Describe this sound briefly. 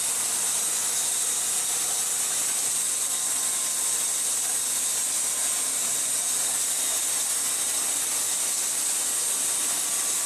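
Steady hiss with a low, even hum underneath: aquarium aeration running, with the air pump driving the sponge filters in a row of discus-fry tanks.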